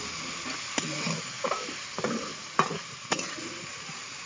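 Sliced onions sizzling in oil in a deep kadai, with a spatula scraping through them and clinking against the pan about six times as they are stirred.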